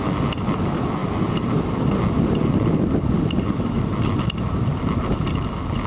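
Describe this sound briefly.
Riding a bicycle through heavy city traffic: a steady rush of road rumble and wind on a handlebar-mounted camera in its case, with buses, cars and trucks running close alongside.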